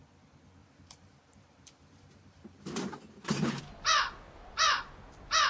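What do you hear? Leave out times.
An animal calling.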